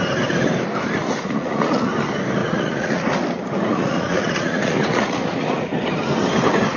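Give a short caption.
Traxxas E-Maxx electric RC monster truck driving over dirt and gravel: a motor and gear whine that rises and falls with the throttle, over the noise of the tyres on the ground.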